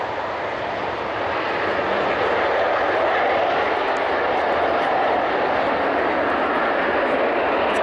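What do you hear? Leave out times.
BAE Hawk T1 jets of the Red Arrows taking off in formation, their Adour turbofans running at full power in loud, continuous jet noise that rises and falls in pitch as the aircraft roll past and climb away.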